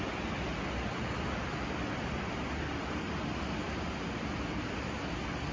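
Steady, unbroken rushing hiss of heavy storm rain, with a low rumble underneath.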